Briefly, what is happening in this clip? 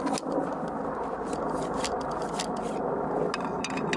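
A wooden dowel used as a ramrod scrapes and clicks as it pushes a patched ball down one barrel of a black-powder Howdah pistol.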